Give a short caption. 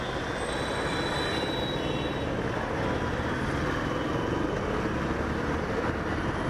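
Royal Enfield Bullet 350 motorcycle being ridden: wind rushing over the microphone, mixed with engine and road noise.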